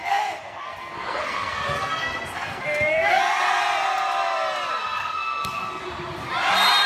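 A crowd of spectators, many of them children, shouting and cheering. Long drawn-out cheers swell about three seconds in, and a fresh loud burst of shouting comes about a second before the end.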